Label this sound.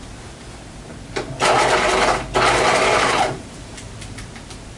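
sewing machine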